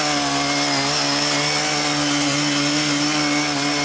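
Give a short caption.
Small engines of CY50 and CY80 foldable mini tillers running steadily under load as their rotary tines churn soil, the engine pitch wavering slightly as they work.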